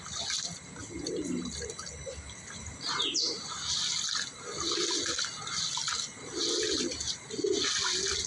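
Hands stirring and rubbing corn kernels in a basin of water to wash off the dirt. A wet, grainy sloshing swish repeats about once a second.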